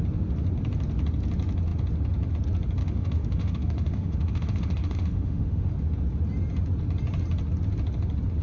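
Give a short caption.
Airbus A380 cabin noise during the take-off roll at reduced (Flex) take-off thrust: a steady, loud low rumble of engines and runway, heard from inside the cabin in the rear section.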